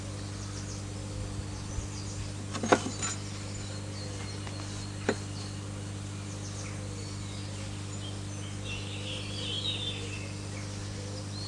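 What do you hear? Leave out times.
Small birds chirping on and off over a steady low hum, with a few sharp knocks of things handled on a wooden tabletop.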